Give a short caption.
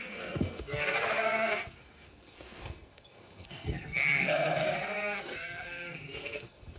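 Zwartbles ewes and their newborn lambs bleating back and forth.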